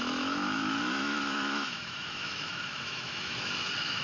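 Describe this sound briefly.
Dirt bike engine on the move, running at moderate revs.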